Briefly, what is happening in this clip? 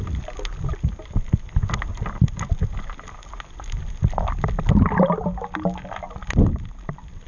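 Muffled underwater sound picked up by an action camera below the surface: irregular low rumbling and gurgling surges of water moving around the camera as the snorkeler swims.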